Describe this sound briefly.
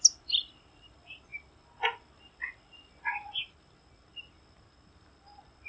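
Bengal bush lark calling.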